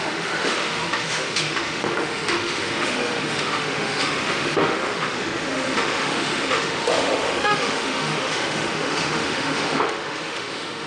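Construction site noise: irregular metallic clinks and knocks, a few louder ones in the second half, over a steady engine hum and passing traffic.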